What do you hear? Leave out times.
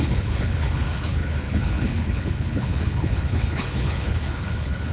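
Freight train of tank cars rolling past, a continuous rumble of steel wheels on the rails with faint steady high tones above it.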